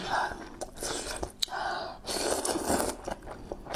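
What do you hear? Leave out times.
Noodles being slurped from a bowl of spicy soup, with chewing in between.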